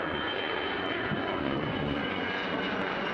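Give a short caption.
Airbus A320's twin turbofan engines at climb power just after take-off, passing overhead: a loud, steady jet roar with a high whine that slowly falls in pitch as the airliner passes and moves away.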